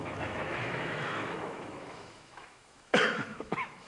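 A chalkboard being wiped clean with a duster: a steady rubbing sound for about two and a half seconds that fades out. It is followed about three seconds in by a short cough.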